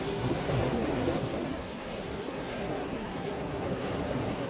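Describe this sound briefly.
Water rushing and churning in a sea turtle rehabilitation tank.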